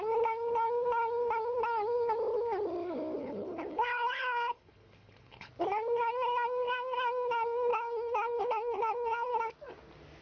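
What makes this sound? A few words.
cat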